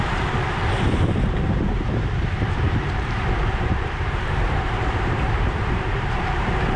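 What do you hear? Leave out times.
Steady wind rush buffeting the microphone of a road bike riding at about 20 to 26 mph in a racing pack, with tyre noise on the asphalt underneath.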